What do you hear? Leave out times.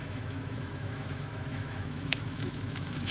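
A bundle of straw burning over a grill to sear fish, crackling.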